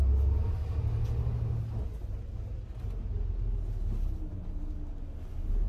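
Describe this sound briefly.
Volvo B7TL double-decker bus's six-cylinder diesel engine and transmission heard from inside on the top deck.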